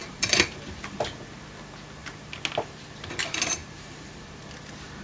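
Small clicks and taps of a circuit board, wire leads and soldering iron being handled on a workbench: a cluster about half a second to half a second in, another around two and a half to three and a half seconds in, over a faint steady hum.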